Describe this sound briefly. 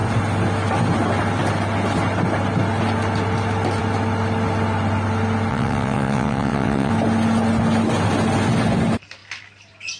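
Heavy tipper dump truck's diesel engine running steadily while its raised bed tips out a load of rock, with scattered knocks over a rough rumbling haze.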